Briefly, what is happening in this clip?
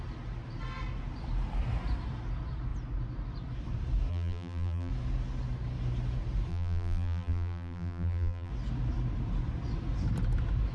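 Steady low rumble of a car's engine and tyres heard from inside the cabin while driving on city streets.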